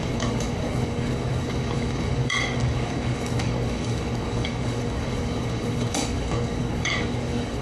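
Wire whisk stirring thick puba (fermented cassava) cake batter slowly in a glass bowl, faint, with a few light clicks of the whisk against the glass; the loudest click comes about two and a half seconds in.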